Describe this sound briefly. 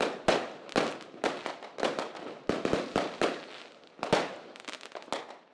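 Fireworks going off: an irregular string of sharp bangs and crackling pops.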